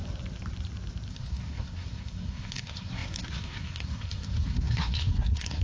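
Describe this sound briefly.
Close-up rustling and small soft clicks of a Rottweiler puppy nuzzling against its mother's face, over a steady low rumble.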